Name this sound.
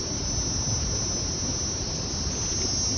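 insects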